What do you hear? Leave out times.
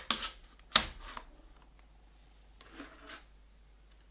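Plastic CD jewel cases being handled and set down on a wooden tabletop.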